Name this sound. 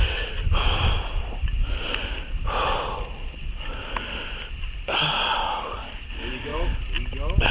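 breathing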